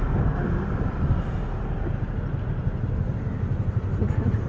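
Small Honda motor scooter engine running at low speed, with a steady low rumble and street traffic around it.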